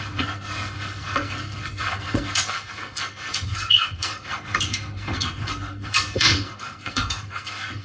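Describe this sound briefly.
Silicone pastry brush rubbing oil across a metal baking tray: repeated soft brushing strokes with a few sharper taps and scrapes.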